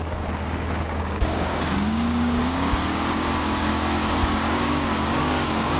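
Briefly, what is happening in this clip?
Supercharged engine of a two-wheel-drive super modified pulling truck launching hard with the sled.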